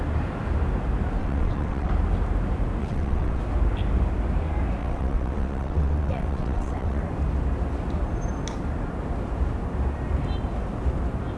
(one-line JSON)
{"date": "2018-06-27 20:55:00", "description": "the abuse these beautiful peoples suffered and so many countless others in similar situations as the americas and other places were colonized by the christian terrorists of centuries previous and the current times can not be fathomed in the breadth and width of its brutality and heartlessness. they amd other non white non christian people were forced into slave labor to build disgusting places like this that stand and are celebrated to this day as symbols and realities of the ongoing settler colonialist genocide.", "latitude": "35.69", "longitude": "-105.94", "altitude": "2136", "timezone": "America/Denver"}